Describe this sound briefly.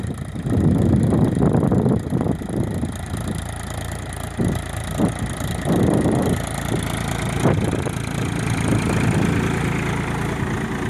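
Powertrac Euro 50 tractor's three-cylinder diesel engine running steadily under load as it pulls a tine cultivator through dry soil.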